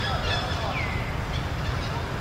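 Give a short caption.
Outdoor ambience of birds chirping, short calls and a few falling whistles, over a steady low rumble.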